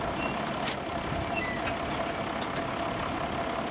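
International 1466's turbocharged six-cylinder diesel idling steadily, with a steady whine above the engine's rumble.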